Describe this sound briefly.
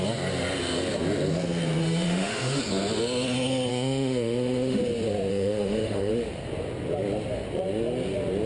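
1981 Can-Am MX-6B 400's single-cylinder two-stroke engine under racing load, its pitch rising and falling again and again as the throttle is worked through the gears.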